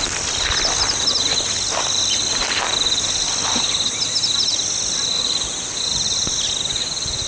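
Evening insect chorus: a steady, rapidly pulsing cricket trill with a higher steady hiss above it, and short runs of quick chirps every few seconds. A few soft knocks come in the first half.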